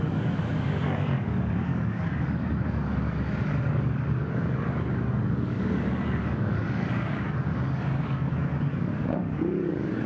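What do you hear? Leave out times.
A procession of motorcycles riding past one after another, their engines running steadily, with the pitch dropping as each nearby bike goes by.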